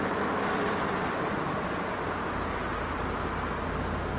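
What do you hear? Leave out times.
Volvo tracked excavator's diesel engine running steadily.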